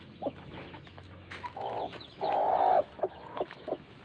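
Newly hatched chicks peeping with many short, high, falling peeps, over a mother hen's low clucks. The hen gives two longer, louder calls around the middle.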